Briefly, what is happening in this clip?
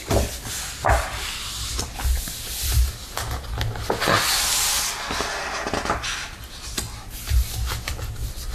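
Pages of a large hardcover book being turned and brushed by hand: repeated papery swishes and rubbing of the pages, with a few sharp page snaps.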